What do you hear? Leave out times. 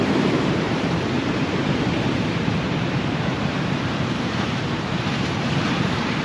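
Sea swell breaking and washing over rocks.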